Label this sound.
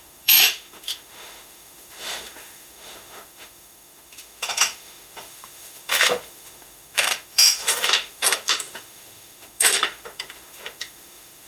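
hand tools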